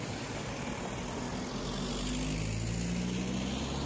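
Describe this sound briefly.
Road traffic passing close by: a string of cars and lorries going by one after another, each engine swelling and fading as it passes.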